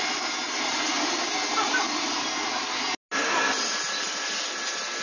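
Steady hissing workshop background noise with no clear knocks or tool strokes, cut off for a moment about three seconds in.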